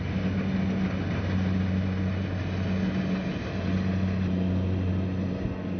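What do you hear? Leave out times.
Kubota DC-70 Plus rice combine harvester running while it cuts rice: a steady, loud diesel engine hum over the machine's broad mechanical noise.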